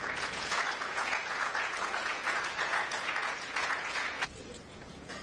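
Audience applauding, fading after about four and a half seconds.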